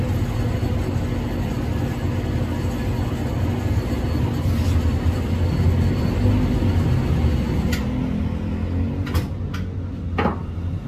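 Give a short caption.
Small metal lathe running, its three-jaw chuck spinning a silencer part while a tool held in a drill chuck is fed into the bore to trim it for a 1/2-20 thread.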